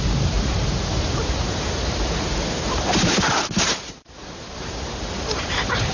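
Steady rush of a fast, rocky mountain stream. It swells louder a little after three seconds in, then drops out for an instant at about four seconds before the rushing resumes.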